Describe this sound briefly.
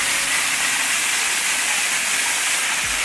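Small waterfall cascade rushing steadily, an even hiss of falling water.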